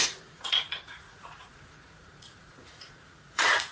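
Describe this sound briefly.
AR-15 rifle being worked by hand.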